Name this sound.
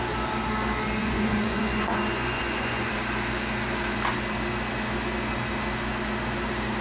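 work positioner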